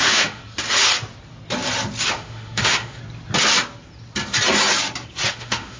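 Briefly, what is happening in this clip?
A long-handled tool scraping and stirring material in a wheelbarrow.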